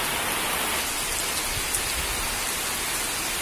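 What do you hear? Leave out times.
Heavy rain falling steadily on a wet village road and the foliage around it, a dense, even hiss.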